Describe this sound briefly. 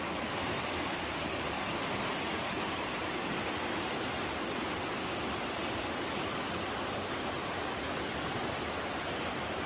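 A few short, high, sliding whistle-like calls over a quiet background.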